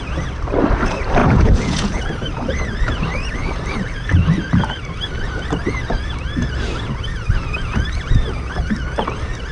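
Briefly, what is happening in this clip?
Water slapping against the hull of a drifting boat, with the whirr and clicking of a conventional jigging reel being cranked as the jig is worked.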